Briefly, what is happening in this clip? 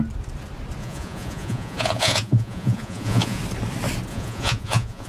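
Sharp metallic clicks and clinks from a Lee-Enfield No. 4 Mk2 rifle's bolt action being handled. They come in a few short clusters.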